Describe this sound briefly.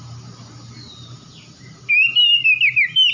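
Oriental magpie-robin singing.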